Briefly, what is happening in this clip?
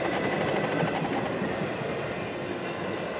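Intermodal freight train's container and trailer cars rolling past at speed: steel wheels running on the rails, loud and steady.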